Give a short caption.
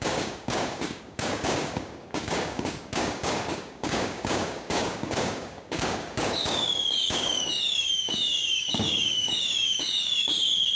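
Venus 100-shot aerial firework cake firing in rapid succession: a dense, unbroken run of pops and bangs as shots launch and burst.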